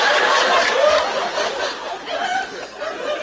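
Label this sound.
audience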